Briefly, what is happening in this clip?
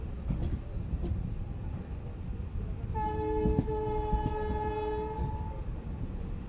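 Train coach running noise, with the wheels clicking irregularly over rail joints.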